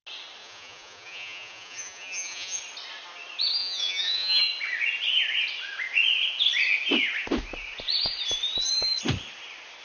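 Birds chirping and warbling over a faint steady hiss: repeated short calls and whistles that glide up and down. Near the end comes a run of short soft thumps.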